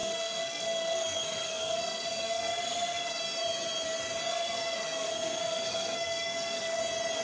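Ducted fans of a radio-controlled F-35 STOVL model jet running steadily in a hover: a constant high whine over a loud rushing hiss.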